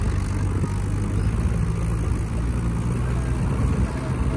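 Diesel engines of a Farmtrac 50 and a Swaraj 841 XM tractor running steadily while the tractors pull against each other on a chain.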